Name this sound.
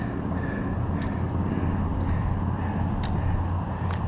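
wind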